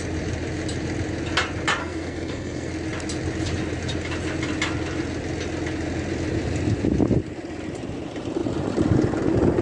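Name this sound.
tractor engine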